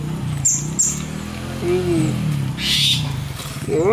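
People chewing and smacking on mouthfuls of fried fish and omelette, under a low murmur of voices. About a second in come two short, high, falling bird chirps, and near the end a brief rising-then-falling vocal sound.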